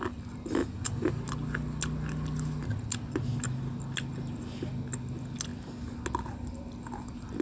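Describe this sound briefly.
Teeth biting and chewing a chunk of white slate stone: sharp, brittle crunches and cracks.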